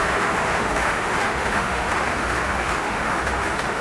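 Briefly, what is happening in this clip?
A large crowd applauding steadily, the dense clapping of many hands.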